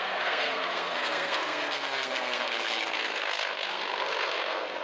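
North American P-51D Mustang's Packard-built Rolls-Royce Merlin V12 running hard in a low, fast flypast, its engine note dropping steadily in pitch for a few seconds as the aircraft passes by.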